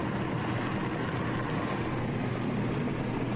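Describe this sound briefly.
A car driving: a steady drone of engine and road noise.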